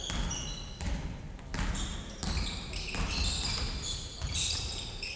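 A basketball being dribbled on a wooden gym floor, with repeated bounces, and sneakers squeaking on the floor as players move, the squeaks busiest in the second half.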